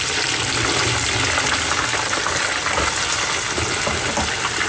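Briouat pastries frying in hot oil, sizzling steadily with scattered small crackles.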